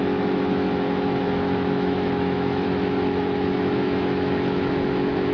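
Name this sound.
boat engine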